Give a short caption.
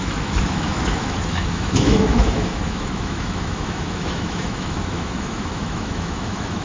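Steady mechanical rumble of a moving walkway, with a thin high whine over it and faint clicks.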